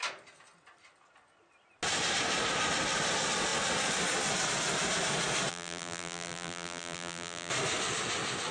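Steam locomotive, Western Maryland No. 734, a 2-8-0, passing under way: a loud, steady rush of exhaust and running gear that starts abruptly about one and a half seconds in and eases a little near the end.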